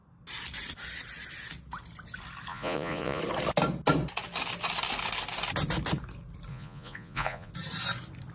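Potato being scraped across a metal mandoline slicer, with the slices dropping into a bowl of water, then water splashing and sloshing as they are stirred with a wire skimmer. The sound is uneven, with a few sharp knocks.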